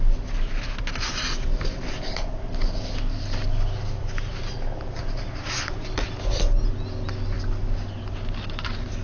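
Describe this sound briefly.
Stiff paper pages of a photo desk calendar being handled and turned one by one.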